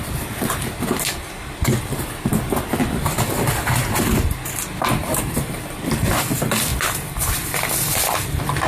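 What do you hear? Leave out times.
Handling noise of unpacking an electric jug kettle: cardboard box flaps, plastic wrapping rustling, and the kettle base and glass kettle set down on a table in a run of irregular clicks and knocks, over a steady low hum.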